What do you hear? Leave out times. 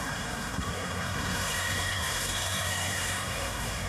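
Kubota DC-70 combine harvester's diesel engine running steadily under harvesting load.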